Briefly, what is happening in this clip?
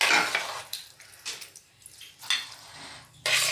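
Metal serving spoon scraping and clinking against a metal cooking pot as thick cooked daal is scooped out and spooned into a glass dish.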